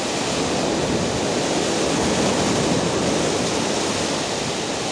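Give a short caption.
Rough Black Sea surf breaking over shoreline rocks.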